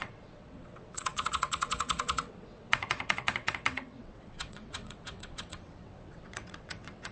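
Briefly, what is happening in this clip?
Blue-switch mechanical keyboards being typed on in three quick bursts of rapid clicking.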